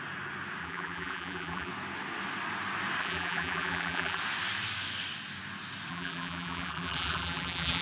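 Twin turboprop engines of a Canadair CL-415 water bomber flying low overhead: a steady rushing drone that swells, dips briefly, then grows loudest near the end, with a high thin whine coming in over the second half.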